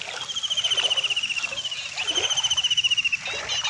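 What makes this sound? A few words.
animal call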